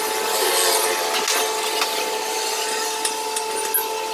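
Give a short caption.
Screwdriver and hand tools scraping and tapping on a power amplifier's heatsinked transistor board. Several sharp clicks stand out, over a steady background hum.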